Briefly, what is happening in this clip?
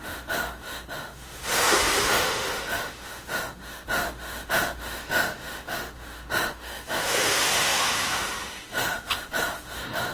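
A man blowing hard into a large plastic bag by mouth.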